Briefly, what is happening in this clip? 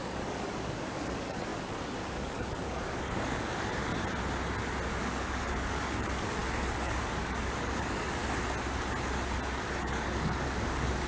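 Muddy flash-flood water rushing down a wadi channel: a steady, loud rush of turbulent water.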